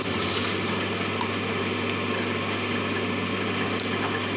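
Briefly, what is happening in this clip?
Soft rustles and a few light clicks of paper being handled and slid into place on a letterpress feed board, over a faint steady low hum.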